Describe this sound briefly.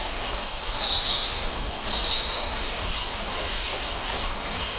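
Birds chirping and calling again and again over a steady outdoor background hiss.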